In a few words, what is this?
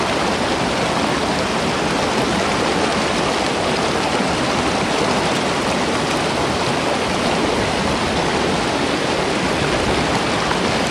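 creek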